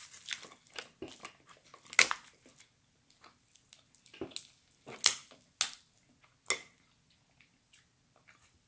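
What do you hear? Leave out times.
Crab leg shells being cracked and snapped apart by hand, a series of sharp, irregular cracks in clusters.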